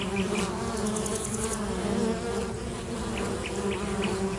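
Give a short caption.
Steady buzzing drone of many flying insects.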